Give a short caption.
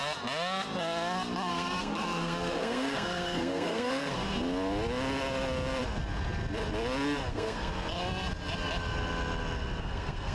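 Kawasaki motocross bike engine under hard riding, revving up and down: the pitch climbs with each burst of throttle and drops back at the gear changes, over and over.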